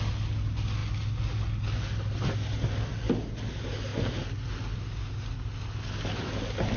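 Rustling and knocking of trash being rummaged through in a dumpster, with one sharp knock about a third of the way in, over a steady low rumble of wind or a running engine.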